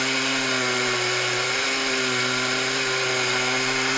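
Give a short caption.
Two 120cc chainsaws, a Stihl 084 and a Stihl MS 880, run at full throttle at either end of an 87-inch mill bar, ripping a beech log lengthwise.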